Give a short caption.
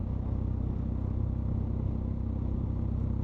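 BMW R1200 GS Adventure's flat-twin boxer engine running steadily at road speed while the motorcycle is ridden.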